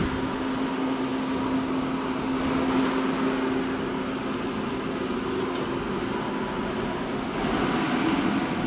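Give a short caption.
Turbocharged Honda four-cylinder engine idling steadily.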